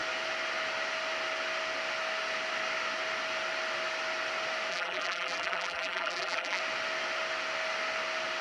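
Cooling fan running faintly and steadily: an even hiss with a steady hum tone.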